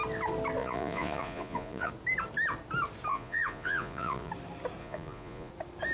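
Two-week-old Aussiedoodle puppies whimpering: a run of short, high squeaks, each rising and falling in pitch, about two or three a second, louder from about two seconds in.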